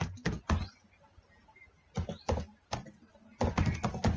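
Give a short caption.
Computer keyboard being typed on, quick runs of key clicks in several bursts with short pauses between them.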